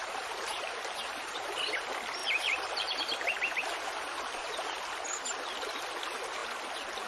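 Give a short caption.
Steady rush of running water, as from a stream.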